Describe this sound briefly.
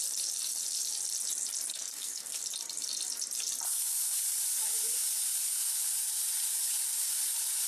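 Butter sizzling in a metal pan as chopped almonds, pistachios and raisins fry in it, a steady high hiss.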